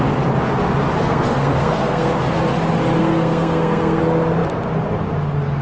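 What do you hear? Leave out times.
Cars lapping a road-racing circuit, their engines running loud as they pass.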